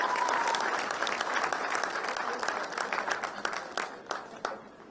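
Audience applauding, the clapping thinning to a few scattered claps and dying away about four to five seconds in.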